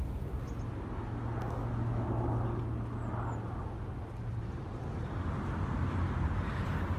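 Outdoor ambience: a steady low rumble of distant traffic under an even hiss, with a couple of faint high chirps about three seconds in.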